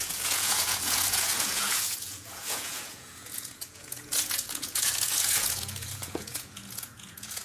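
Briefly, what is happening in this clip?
Wrappers of 2021 Bowman Chrome baseball card packs crinkling and tearing as packs are ripped open and handled one after another, in irregular bursts.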